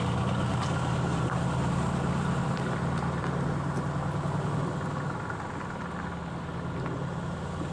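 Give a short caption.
Mercedes-AMG GT S twin-turbo V8 idling just after start-up, heard close behind its exhaust.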